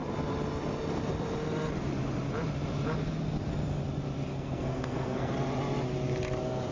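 Motorcycle engine running at a steady pitch while riding, with wind noise on the microphone. Near the end it is revved quickly, the pitch shooting up and falling back.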